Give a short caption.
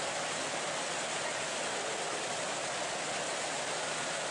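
Steady rush of water from an indoor water park's spray jets and slide flow splashing into the shallow pool.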